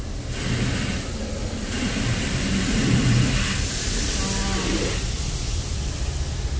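Automatic car wash heard from inside the car: water spray and a rotating wash brush sweeping over the windscreen and body make a dense hiss with repeated low rumbles. A brief moaning squeak comes about four seconds in, and the hiss of the spray thins out near the end.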